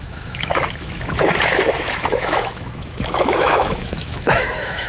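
A small hooked bass thrashing at the surface beside the boat, throwing up bursts of splashing in short bouts, with one sharp knock near the end.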